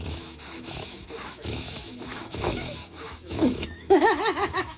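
Bulldog making short, excited breathy noises, then a brief wavering whine about four seconds in: worked up at being invited into its owners' bed.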